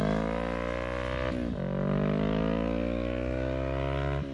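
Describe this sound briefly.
Kawasaki Ninja 400's parallel-twin engine through a LeoVince Factory S stainless-steel full exhaust, accelerating hard from a standstill. The revs climb.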